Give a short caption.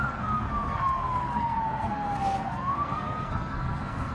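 Emergency-vehicle siren on a slow wail.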